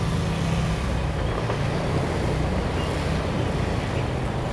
Birds singing, Chicken sounds, Small fishing port
Zoom H2n MS+XY
Liuqiu Township, Pingtung County, Taiwan, 2 November, 08:43